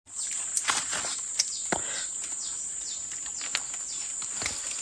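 Steady high-pitched insect drone in tropical forest undergrowth, with a few scattered snaps and rustles of leaves and twigs as someone moves through the brush.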